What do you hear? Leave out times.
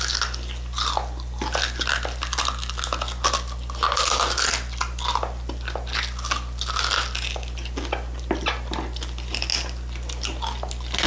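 Two people chewing and crunching crispy pata, deep-fried pork knuckle with crackling skin: irregular crisp crunches and bites, with a steady low hum underneath.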